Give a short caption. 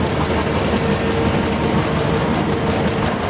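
Volvo EC210B excavator's six-cylinder diesel engine running steadily while the machine digs and swings its loaded bucket, with a steady whine over the engine hum.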